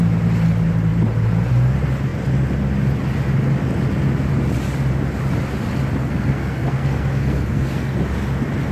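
Outboard motor of an inflatable boat running steadily, its pitch shifting slightly about one and a half seconds in, with wind buffeting the microphone.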